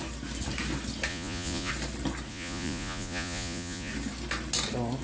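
Raw rice grains stirred by hand in an aluminium pot as they toast over the flame: a continuous grainy rustle with scattered small scrapes and ticks of grains against the pot.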